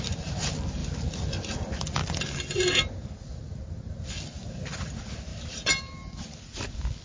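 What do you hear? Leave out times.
Metal garden spade digging and scraping into soil and weed roots, its blade clinking and ringing briefly a couple of times, with gloved hands rustling and tearing grassy weeds out of the earth.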